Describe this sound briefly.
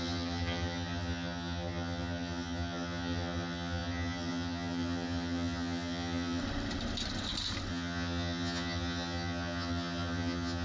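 CAT 320D hydraulic excavator's diesel engine running steadily under load as it digs and swings laterite soil into a dump truck, with a few brief scrapes and clanks from the bucket and the soil.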